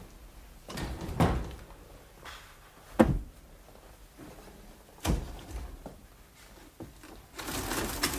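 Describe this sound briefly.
Scattered knocks and thuds of someone moving about and handling things behind a counter.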